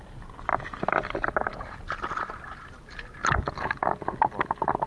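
Shallow rock-pool water sloshing and splashing close to the microphone, with irregular small splashes and drips and a sharper splash about three seconds in.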